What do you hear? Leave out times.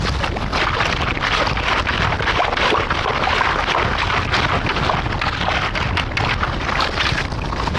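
Perforated stainless-steel sand scoop being swished and shaken in shallow water to sieve out the wet sand, water sloshing through it and grit and small stones rattling against the metal.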